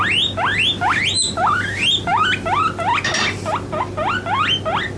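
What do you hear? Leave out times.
Guinea pig wheeking, its demand call for food.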